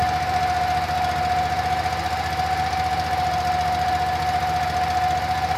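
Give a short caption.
A motor running steadily: a constant low hum with a steady whine over it, never changing speed.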